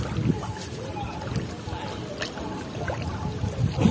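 Small ripples lapping faintly at a muddy shoreline, with faint voices and a click or two.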